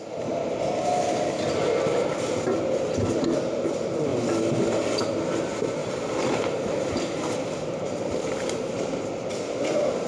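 A cardboard box of bubble-wrapped parts being handled: scattered knocks and rustles over a steady low rumble.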